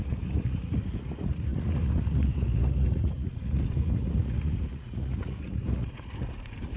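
Wind rumbling unevenly on the camera microphone while riding a mountain bike along a forest singletrack, with a few clicks and rattles from the bike near the end.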